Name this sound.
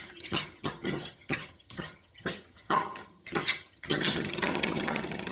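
dog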